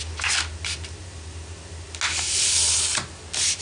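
A sheet of letter-size paper being folded to the centre and creased by hand. There are a few brief rustles, a sharp crackle a little past halfway, then about a second of steady rubbing as fingers slide along the fold.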